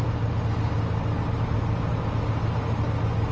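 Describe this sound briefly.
Tractor engine running steadily under way.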